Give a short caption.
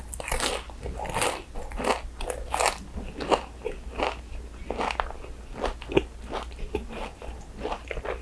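Fried churros being bitten into and chewed, a dense run of crisp crunches and crackles with chewing in between.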